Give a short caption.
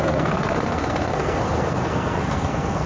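Passenger train coaches rolling past at close range: a steady rumble of wheels on rail with dense, rapid clicking over the rail joints.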